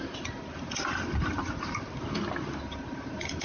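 Small screwdriver clicking and scraping on the metal terminal screws of a plastic smoke-detector base as wires are seated and a terminal screw is tightened. Faint scattered ticks, with a cluster of sharper clicks about three seconds in.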